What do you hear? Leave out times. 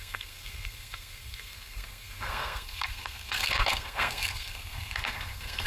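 Knocks, clicks and rustling from a freshly caught tautog being handled on the plastic floor of a kayak.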